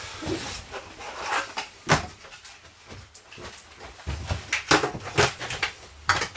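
Plastic homebrew fermenter and its lid being handled: rustling and scraping with several sharp plastic knocks, the loudest about one and a half seconds in, and a cluster of knocks near the end.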